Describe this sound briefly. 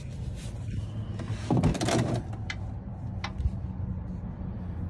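A ratchet and socket loosening an engine oil drain plug: scattered metallic clicks and knocks.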